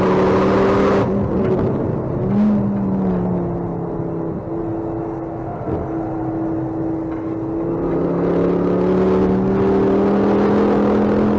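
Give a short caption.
Ford Focus ST track car engine heard loud from inside the cabin under hard acceleration.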